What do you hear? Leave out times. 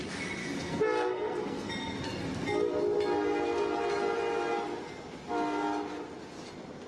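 An Amtrak diesel locomotive's air horn sounds a long string of blasts, long and short, each a chord of several notes, as the train approaches. Underneath, the locomotive and the passing Talgo 6 passenger cars rumble along the rails with their wheels clicking.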